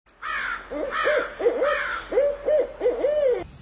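Owl hooting: a run of about ten short, arched hoots, several in quick pairs, that cuts off suddenly near the end.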